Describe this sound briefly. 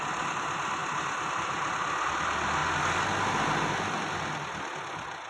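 Massey Ferguson 385 tractor's Perkins diesel engine running steadily.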